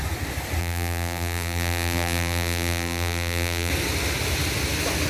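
Wind buffeting the microphone in a steady low rumble, over surf washing against the rocky shore.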